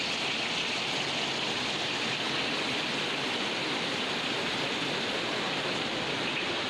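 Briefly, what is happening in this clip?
Spices and oil frying in a wok over a gas flame: a steady sizzle.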